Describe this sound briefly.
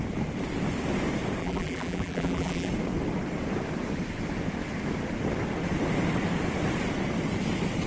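Heavy ocean surf breaking and washing over breakwater rocks, a loud steady rush that swells and eases, with wind buffeting the microphone.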